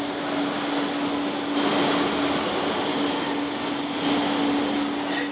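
Remote-controlled model heavy-haulage truck running, with a steady engine-like hum over constant hall noise.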